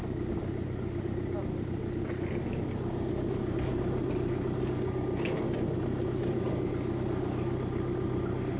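Boat engine running steadily at low speed, an even low drone while the UC3 Nautilus lies alongside the quay.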